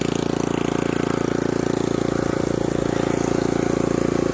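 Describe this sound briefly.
5 hp Briggs & Stratton single-cylinder four-stroke engine on a 1979 Mountfield M1 Monarch rotavator, running steadily on its first run after more than twenty years in storage.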